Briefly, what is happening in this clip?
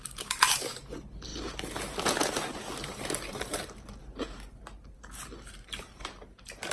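Potato chips being bitten and chewed: several sharp, loud crunches at irregular intervals, with softer chewing between them.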